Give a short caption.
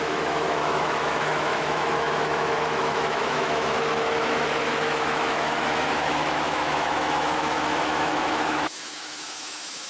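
Compressed-air paint spray gun hissing steadily as it sprays, with a steady hum underneath; the hiss cuts off and restarts abruptly several times.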